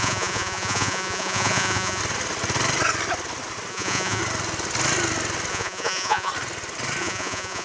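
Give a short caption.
A small vehicle engine running nearby, its pitch rising and falling over and over as it revs unevenly.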